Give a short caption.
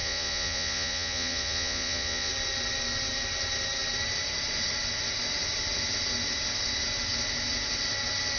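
Cordless drill driving a combination 1/4-20 drill-tap bit into the Jeep's steel frame rail, its motor whine shifting in pitch a couple of times as the load changes.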